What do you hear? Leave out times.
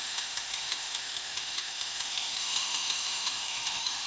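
Horikawa Piston Action Engine Robot, a 1970s battery-operated toy, running: its motor and gear train whirr and clatter with a fast, even ticking.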